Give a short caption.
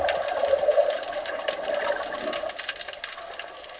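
Underwater sound picked up by a submerged camera: a steady hiss laced with a dense, faint crackle of tiny clicks.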